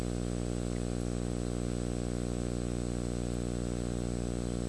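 Gas tungsten arc (TIG) welding arc burning on mild steel plate without filler metal: a steady electrical hum with an even hiss over it, holding constant as the bead is run.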